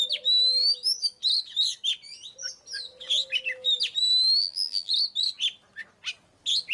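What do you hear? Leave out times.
Oriental magpie-robin singing: a fast, varied string of clear whistles, sweeps and trills, broken by a few short pauses.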